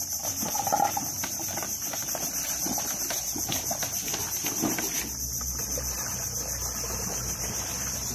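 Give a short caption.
Steady, high-pitched chorus of insects calling without a break, with faint scattered knocks and a low rumble beneath.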